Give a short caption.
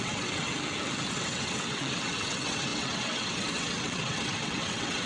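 Marble-quarry stone-cutting machinery running with a steady engine drone that does not change.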